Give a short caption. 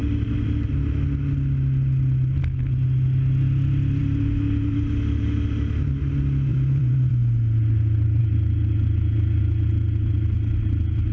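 Motorcycle engine running under way on a winding road.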